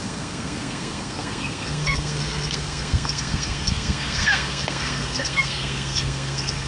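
Nene (Hawaiian geese) giving scattered short calls among small birds chirping. A steady low hum starts about one and a half seconds in and runs under them.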